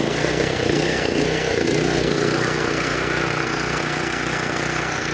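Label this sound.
pressure washer engine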